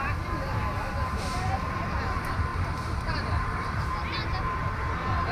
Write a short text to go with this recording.
From the sound of the various play areas, Binaural recording, Zoom H6+ Soundman OKM II